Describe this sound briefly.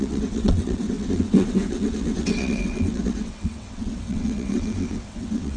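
Graphite pencil shading on sketchbook paper: a steady scratching of rapid back-and-forth strokes.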